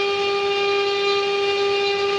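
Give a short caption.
The spindle of an MY6090 stone-engraving CNC router running with a loud, steady whine as its bit engraves a wet stone slab.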